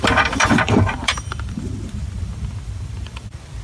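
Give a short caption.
Tool bag holding steel jack handle and extensions being handled.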